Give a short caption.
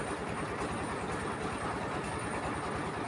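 Mobile rice mill running: a stationary diesel engine belt-driving the rice huller and polisher, a loud, steady mechanical clatter over a fast, even engine pulse, with a steady high whine.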